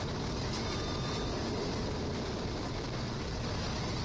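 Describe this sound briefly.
SWEG NE81 railcar running along the track, heard from inside the driver's cab of its control car: a steady rumble of wheels on rail.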